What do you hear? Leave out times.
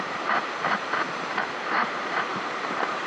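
Ocean surf breaking on a rocky lava shore, a steady rush of noise.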